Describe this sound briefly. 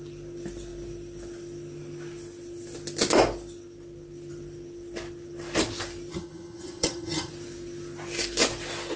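Kitchen knife tapping and scraping on a cutting board as red peppers are sliced and deseeded: scattered light clicks.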